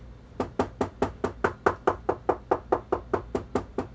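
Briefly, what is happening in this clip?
Knuckles rapping rapidly on the bodies of two Sony PS-X555ES direct-drive turntables, a damping comparison.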